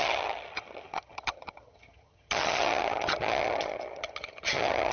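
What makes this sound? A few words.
pistol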